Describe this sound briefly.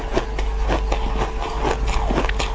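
Shaved ice crunching and crackling as it is bitten and chewed in big mouthfuls, with a metal spoon scraping and clinking in a plastic cup between bites. Dense sharp crackles throughout, over a steady low hum.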